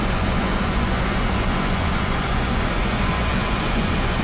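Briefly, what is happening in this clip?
Tracked hydraulic excavator's diesel engine running steadily at a constant speed, a low even hum with no change.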